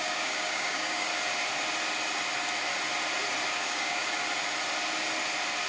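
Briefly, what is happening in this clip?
3D printer running mid-print: a steady whirring hum from its fans and stepper motors, with a few held whining tones that shift slightly as the print head moves.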